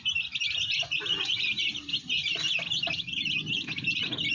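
A brood of newly hatched chicks peeping without pause, many short high peeps overlapping.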